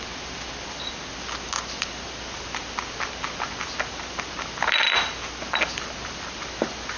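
Teach N Treat puzzle cups tapping and clicking as guinea pigs nudge them, with one louder clatter about five seconds in as a cup is knocked over and rolls against another.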